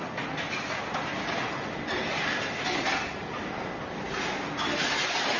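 Commercial flight-type conveyor dishwasher running: a steady machine noise with dishes and trays clinking and clattering on the moving conveyor.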